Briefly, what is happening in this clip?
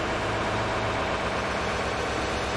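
A steady, dense wall of static-like noise with a low hum underneath, from an experimental noise track.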